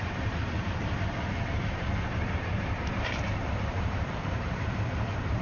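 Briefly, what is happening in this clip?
1952 Ford Crestline engine idling steadily with a low hum.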